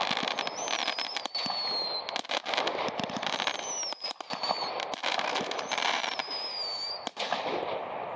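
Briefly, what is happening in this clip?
Fireworks display: a dense, continuous run of aerial shell bangs and crackling.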